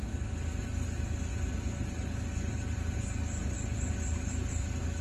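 Suzuki Carry DA63T's small three-cylinder engine idling steadily, heard from inside the cab as a low, even hum.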